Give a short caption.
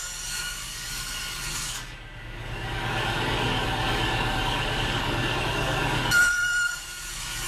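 Table saw running and cutting a tenon in wood held upright in a shop-made tenon jig, the noise broken into several stretches by short dips.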